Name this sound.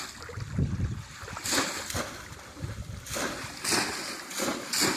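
water splash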